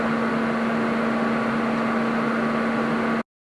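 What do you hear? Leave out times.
R-Tech TIG welder arc welding a steel drive shaft joint.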